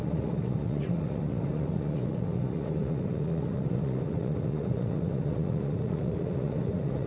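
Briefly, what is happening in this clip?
Steady cabin noise inside an Airbus A320 airliner descending on approach: engine hum and airflow rushing past the fuselage, with a constant low drone.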